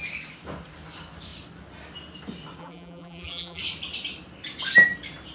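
Rosy-faced lovebird giving short, high-pitched chirps, with a few light taps and a sharper squeak about four and a half seconds in.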